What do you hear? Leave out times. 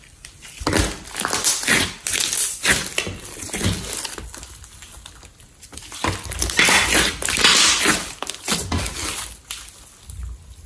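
Glossy slime mixed with clay being squished, stretched and folded by hand.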